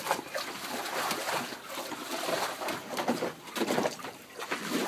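Water splashing in a plastic kiddie pool as a dog paws at it, in a run of irregular splashes.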